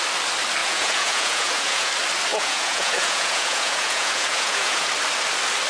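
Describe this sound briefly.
Shallow rocky stream rushing and splashing over stones, as a steady hiss.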